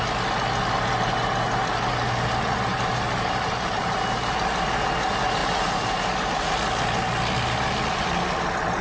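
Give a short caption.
Large farm-machinery engine running steadily at a constant speed.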